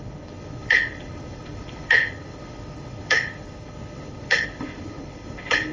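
Phone metronome app ticking at 50 beats per minute: five sharp clicks about 1.2 seconds apart. A low knock and rustle comes near the end.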